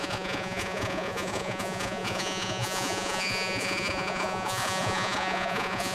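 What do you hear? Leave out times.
Badminton rally in a large echoing sports hall: rackets striking the shuttlecock with sharp cracks at irregular intervals, and short high squeaks from shoes on the court floor.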